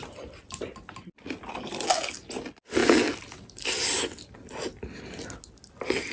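Close-miked mukbang eating sounds: biting into and chewing pork, with some crunching. The sounds come in short stretches broken by sudden brief silences.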